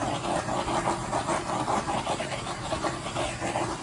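Handheld butane torch flame hissing steadily as it is passed over wet poured acrylic paint to pop the air bubbles.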